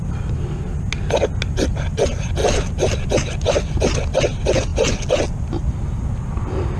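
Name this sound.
magnesium scraper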